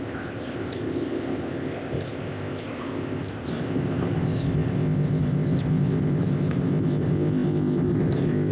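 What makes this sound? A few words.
tennis racket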